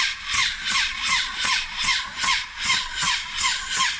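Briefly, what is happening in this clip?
LEGO Technic pneumatic engine running on compressed air.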